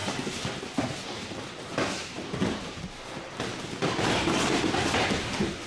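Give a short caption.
Muay Thai sparring: boxing gloves and shin-guarded kicks landing at irregular moments as sharp slaps and thuds, amid shuffling feet on the mats.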